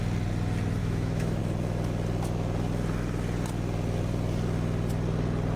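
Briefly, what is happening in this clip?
Cub Cadet Ultima ZT1 42 zero-turn mower's engine running steadily under load while the machine pushes a front-mounted snow plow blade through snow.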